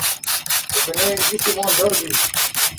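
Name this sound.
rubbing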